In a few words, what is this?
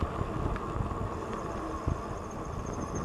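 wind noise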